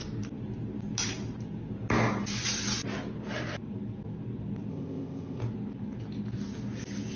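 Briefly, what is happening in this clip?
Rustling and scraping of cardboard product packaging being handled and opened, in several short bursts.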